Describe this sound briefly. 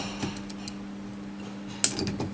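Side cutters snipping the excess wire leads off resistors on a circuit board: a scatter of sharp metallic clicks and snips.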